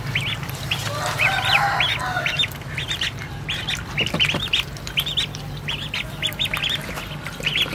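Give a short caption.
A brood of ducklings peeping continually in many short, high-pitched calls.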